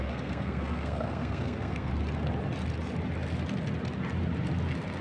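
Steady low outdoor background rumble with a faint hum, without distinct events.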